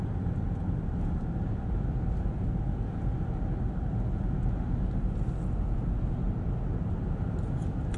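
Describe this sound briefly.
Interior sound of a Land Rover Discovery's 3.0-litre turbodiesel V6 pulling hard under full-throttle acceleration through its eight-speed automatic, heard in the cabin over steady road and tyre rumble.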